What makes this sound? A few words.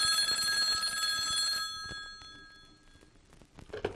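telephone bell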